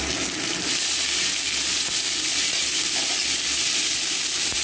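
Vegetables sizzling in hot oil in a kadai as a metal spatula stirs and scrapes them: potato, bitter gourd and red amaranth stalks being stir-fried. The sizzle is steady throughout.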